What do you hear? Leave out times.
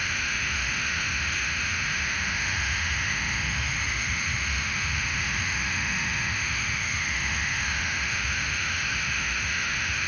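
Experimental noise-drone score: a loud, unbroken wall of hiss and rumble with steady high tones.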